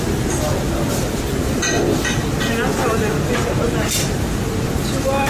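Busy restaurant ambience: indistinct background voices over a steady low rumble, with a brief sharp click about three and a half seconds in.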